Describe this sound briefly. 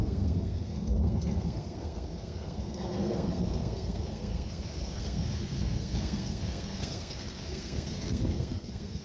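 Steady rain falling during a thunderstorm.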